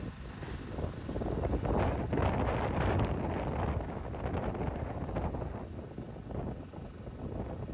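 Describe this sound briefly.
Demolition excavator working on a wrecked concrete building: diesel engine rumbling under a continuous, irregular crunching and clattering of breaking concrete and falling debris. Wind buffets the microphone.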